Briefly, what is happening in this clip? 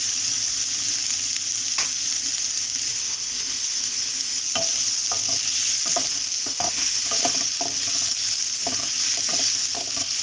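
Chopped red onions sizzling in hot oil in a nonstick frying pan, with a wooden spatula clicking and scraping against the pan as they are stirred. The onions are being sautéed until they soften and turn light brown.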